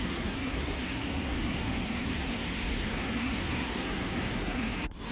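Steady rush of water released through the open spillway gates of Somasila Dam, briefly dropping out about four and a half seconds in.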